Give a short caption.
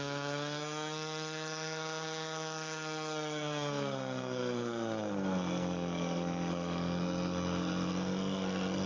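Portable firesport pump engine running hard at a steady high note.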